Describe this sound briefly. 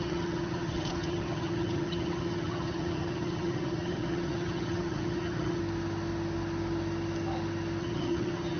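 Steady hum of a kitchen appliance motor running.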